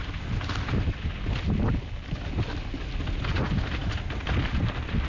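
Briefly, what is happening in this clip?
Mountain bike riding down a rough, leaf-covered dirt trail: wind buffeting the microphone in a steady low rumble, tyres rolling over leaves and dirt, and frequent knocks and rattles as the bike hits roots and rocks.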